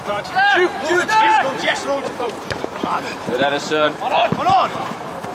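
Players' shouts and calls carrying across an open football pitch, in two bursts, with a few sharp thuds of the ball being kicked.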